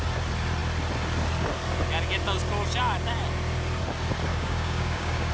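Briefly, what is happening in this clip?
Polaris RZR side-by-side's engine running steadily as it cruises down a gravel trail, a constant drone with the rattle of the ride.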